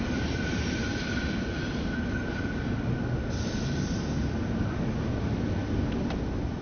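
A train running by on the line, a steady low rumble and rattle with a thin, steady wheel squeal over the first few seconds. It fades away near the end.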